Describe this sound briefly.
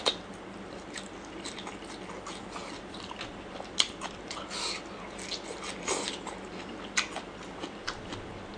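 A person chewing and crunching a mouthful of spicy Thai pounded salad with blanched shrimp and raw leafy greens. Irregular crisp crunches and wet clicks come at uneven intervals.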